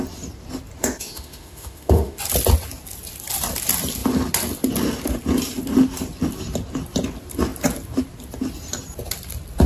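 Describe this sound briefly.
Close-up crunching and chewing of a lump of dry sandy clay: irregular crisp crackles in bouts, with a few sharper cracks as pieces are bitten off.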